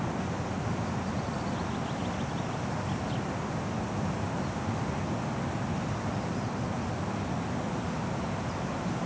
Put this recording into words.
ventilation shaft from an oil shale mine 70+ meters below